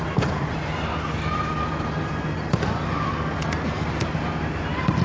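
A football being struck: three sharp thuds, a little over two seconds apart, the last followed at once by a smaller knock, over a faint steady hum.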